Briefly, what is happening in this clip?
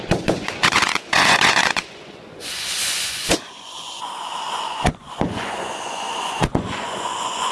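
Orion 'Predator' 19-shot firework cake firing.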